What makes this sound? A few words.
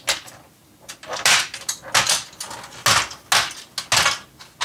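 instrument cluster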